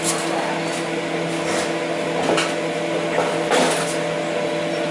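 A steady mechanical hum, with a few light knocks and clinks, the loudest just under four seconds in.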